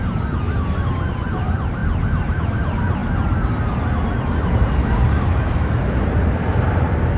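Emergency vehicle siren in quick repeated sweeps, about three a second, its pitch slowly falling as it fades out about five and a half seconds in, over a steady low traffic rumble.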